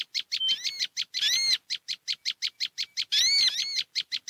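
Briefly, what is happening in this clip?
Bird-luring call track of small songbirds: a prenjak lumut tailorbird's agitated calls mixed with mangrove whistler and sunbird calls. It is a rapid string of sharp, repeated chirps in runs with short breaks between them.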